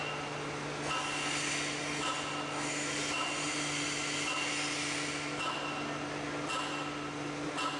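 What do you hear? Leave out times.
Memory-foam cutting machine running.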